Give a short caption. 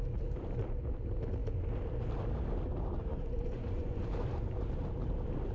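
Wind rush and road noise on a handlebar-mounted camera's microphone while cycling along a road: a steady low buffeting with a constant hum above it.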